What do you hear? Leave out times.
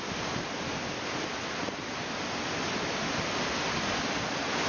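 Waterfall pouring down a rock face into a churning pool: a steady rush of falling water, dipping briefly in level now and then.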